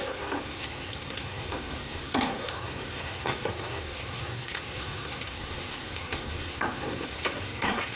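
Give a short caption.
Vegetable tikkis shallow-frying in mustard oil in a pan, a steady sizzle, while a steel spatula turns them over, scraping and clacking against the pan several times.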